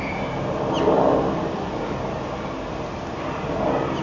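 Steady rumble of distant traffic, swelling briefly about a second in, with a faint bird chirp at about the same moment.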